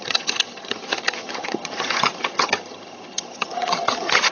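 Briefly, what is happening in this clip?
Small folding knife blade of a multi-tool cutting through a clear plastic blister pack, the stiff plastic giving a run of irregular sharp crackles and clicks.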